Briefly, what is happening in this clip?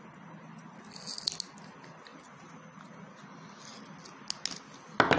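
Side-cutting pliers snipping pieces off a thin white plastic strip: scattered sharp clicks over a steady background hiss.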